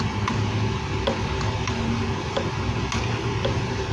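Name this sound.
handling noise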